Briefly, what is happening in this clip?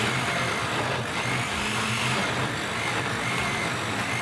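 Countertop blender motor running, chopping chunks of banana, apple and orange into a smoothie.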